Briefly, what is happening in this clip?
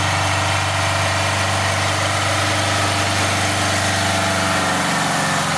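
Heavy truck diesel engines running at low speed close by as the trucks creep past, a steady low engine note.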